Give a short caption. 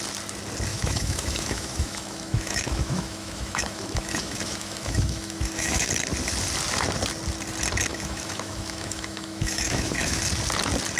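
Vacuum cleaner hose sucking up a pile of carpet fluff mixed with coins, confetti and small debris: a steady motor hum with a rushing hiss, broken by many small clicks and rattles as bits are drawn up the hose.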